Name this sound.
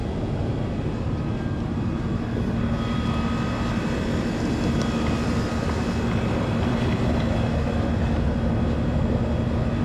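motor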